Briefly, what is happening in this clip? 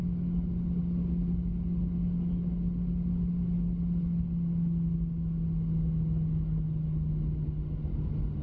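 Cabin noise of a Boeing 737-900 taxiing, heard from a window seat over the wing: its CFM56-7B jet engines run at taxi idle under a steady rumble.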